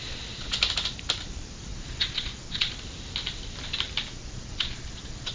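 Typing on a computer keyboard: irregular single keystrokes and short runs of keys, with brief pauses between.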